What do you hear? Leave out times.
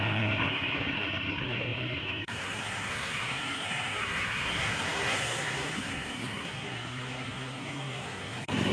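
Road traffic: car and truck engines running and passing close by, swelling and fading, with the sound changing abruptly several times.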